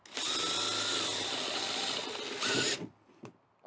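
Cordless drill running with a steady high whine as it bores an air hole through a thin plastic tub lid. It runs for about two and a half seconds, then stops suddenly.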